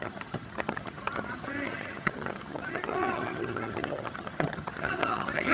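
Footballers shouting to each other across the pitch, over a steady scatter of light irregular ticks, with one sharper knock a little before the end.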